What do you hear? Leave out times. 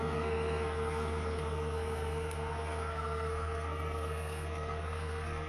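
Tractor's diesel engine running steadily under load as it pulls a cultivator through the soil, slowly growing fainter as it moves away.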